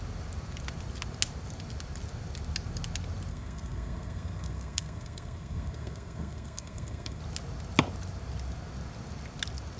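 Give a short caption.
Wood fire burning in a stone fireplace: a steady low rumble with scattered crackles and a few sharp pops.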